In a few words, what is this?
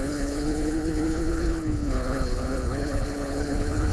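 motorcycle engine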